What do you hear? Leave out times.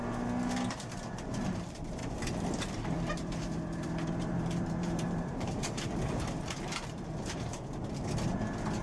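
Inside a front-wheel-drive Honda Civic rally car.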